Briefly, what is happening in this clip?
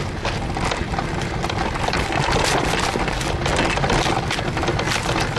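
Continuous crackling rattle with many small clicks: the mount and rolling noise of a camera travelling along a paved path.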